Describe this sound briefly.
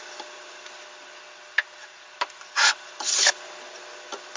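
A sharpening stone on a guided-rod knife sharpener rubbed back and forth along a kitchen knife's edge, a steady rasping scrape.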